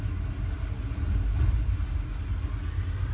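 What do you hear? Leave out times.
CAT 772G off-highway dump truck's diesel engine idling, heard from inside the cab as a steady low rumble.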